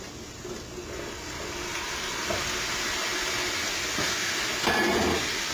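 Browned ground beef tipped into a hot skillet of sautéed onions, green pepper and garlic, the frying sizzle growing louder as the meat goes in. A single sharp metallic clank about four and a half seconds in.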